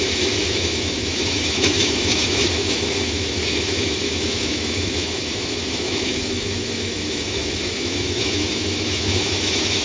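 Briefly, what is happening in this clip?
Steady rush of wind and road noise over the engine's drone from a Ford Explorer V8 at driving speed, picked up by a camera mounted on the outside of the hood.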